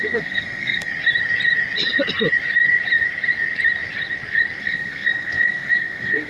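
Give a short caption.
Steady high-pitched trilling chorus of calling animals, insects or frogs, pulsing quickly without a break.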